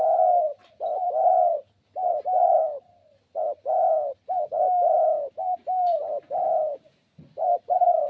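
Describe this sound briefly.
Spotted dove cooing: low, hollow coo notes repeated in long runs, several notes in a row with only short gaps between them. The calling goes on almost without a break.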